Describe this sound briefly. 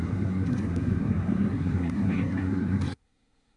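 Steady low roar of an airliner's cabin noise in flight, heard through a phone recording.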